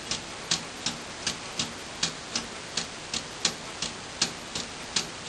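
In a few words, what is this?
clock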